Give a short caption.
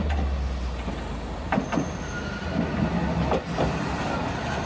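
Tosaden streetcar no. 607 rolling in to the stop.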